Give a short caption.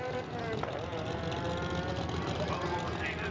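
Drag-race Chevelle's engine revving hard with tyre squeal during a burnout.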